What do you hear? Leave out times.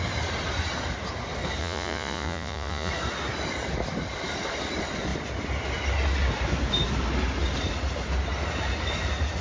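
Passenger trains rolling past close by. First an MBTA commuter rail train moving along a station platform with a steady hum. After a cut, a louder Amtrak train of stainless-steel cars passes at speed, its wheels rumbling and clattering over the rails.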